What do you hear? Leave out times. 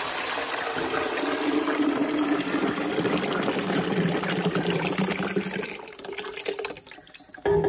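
Wet grain and water poured from a steel container into a large stainless steel stockpot.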